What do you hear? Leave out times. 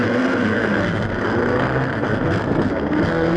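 Ford Sierra Cosworth's turbocharged Cosworth YB four-cylinder engine heard from inside the cabin under hard driving, its pitch climbing and falling again and again as it revs up through the gears and drops back at each shift and lift.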